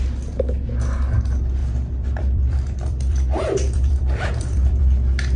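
Open chairlift running: a steady low rumble with scattered short squeaks and scrapes from the moving cable and its mechanism.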